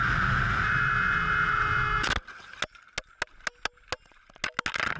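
Sport motorcycle running at speed with a steady engine note and rumble, then about two seconds in a loud crash impact, followed by about a dozen sharp knocks and clatters as it tumbles along the road. The sound cuts off abruptly near the end.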